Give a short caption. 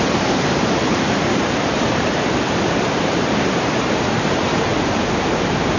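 Floodwater rushing steadily across a road. A tractor drives through it.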